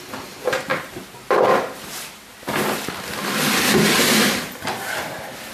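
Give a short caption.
Laundry being pulled out of the drum of an Eudora Luftikus front-loading washer-dryer into a plastic basket: fabric rustling.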